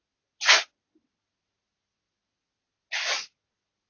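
Two short sniffs, about two and a half seconds apart, the first louder than the second.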